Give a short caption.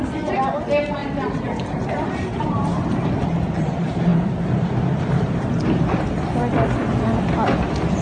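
Fujitec escalator running: a steady low hum and rumble from the moving steps and drive, with a few sharp clicks.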